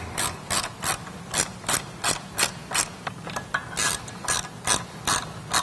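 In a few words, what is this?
ratchet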